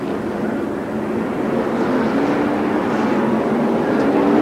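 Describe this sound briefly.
NASCAR Truck Series race trucks' V8 engines running at low speed under caution, growing louder as they come by, with a slowly rising engine note.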